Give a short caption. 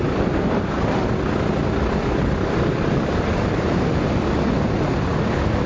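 Onboard sound of a drift vehicle's engine running hard around a track, its pitch rising and falling with the throttle.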